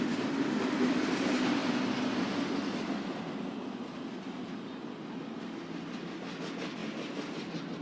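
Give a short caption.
Cars of a BNSF intermodal freight train rolling past: a steady rumble of steel wheels on rail with faint repeated clicks.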